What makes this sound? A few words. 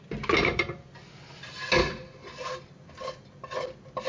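spatula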